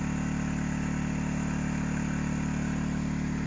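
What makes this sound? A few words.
fire pump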